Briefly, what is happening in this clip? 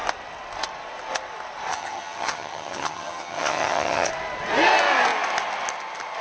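Large ballpark crowd cheering and clapping.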